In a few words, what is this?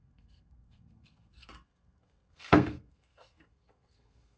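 spray nozzle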